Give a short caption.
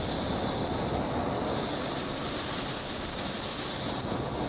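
Bede BD-5J microjet's small turbojet running at taxi power, heard from close by: a steady rush under a high turbine whine.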